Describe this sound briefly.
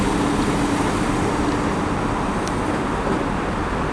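Three-car Class 172 diesel multiple unit arriving along a platform and slowing to a stop, its diesel engines and wheels running steadily.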